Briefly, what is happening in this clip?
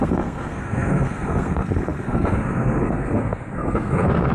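Heavy wind buffeting the microphone while riding a motorcycle at speed, with the engine running underneath.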